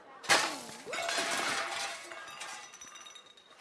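A tray of dishes crashing down: a sudden loud crash about half a second in, then clattering and ringing for about a second and a half.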